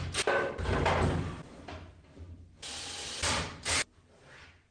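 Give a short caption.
Cordless drill driving screws into wooden drawer box panels in several short runs, between sharp knocks and clatter of the boards being handled.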